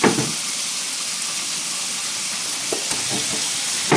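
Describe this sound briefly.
Metal drawer pulls clacking against wooden kitchen drawer fronts as a baby grabs and tugs at them: a handful of sharp knocks.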